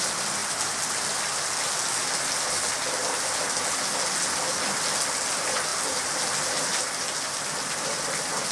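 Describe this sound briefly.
Steady rain falling and splashing on the ground, an even, unbroken hiss.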